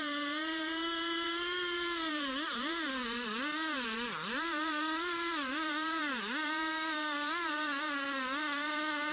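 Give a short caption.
Two-stroke chainsaw running at high revs while cutting into a very large tree trunk, its pitch repeatedly dipping and recovering as the chain bogs down in the wood.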